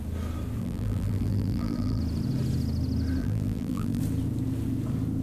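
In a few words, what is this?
rumble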